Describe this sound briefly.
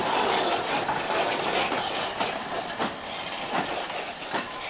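BR Standard Class 4 steam locomotive No. 75069 moving slowly away, a steady hiss of steam with irregular clanks and clicks from its wheels running over the track. The sound fades as it goes.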